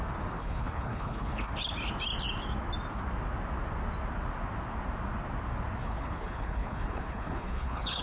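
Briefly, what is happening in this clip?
Robin singing.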